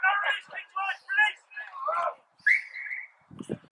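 Rugby players shouting calls around a ruck, then one short blast of the referee's whistle just under three seconds in.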